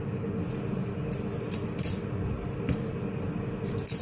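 Cooked prawns being cleaned by hand: short, sharp snaps and clicks as heads and shells are pinched and broken off, about six in all, the loudest about two seconds in and near the end, over a steady low hum.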